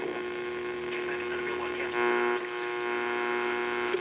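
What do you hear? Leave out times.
An Emerson portable CD boombox radio's speaker giving a steady buzzing hum with a constant tone, as it is tuned off-station during a band scan.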